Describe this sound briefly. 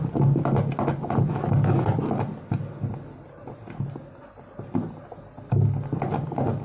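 Spatula stirring a thick glue-and-toothpaste slime mixture in a glass bowl: quick, irregular wet squishing and clicking.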